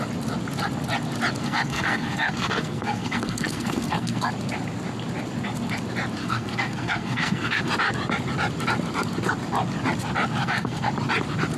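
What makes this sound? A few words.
dog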